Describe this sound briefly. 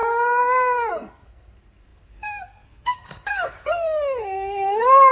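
Husky puppy howling.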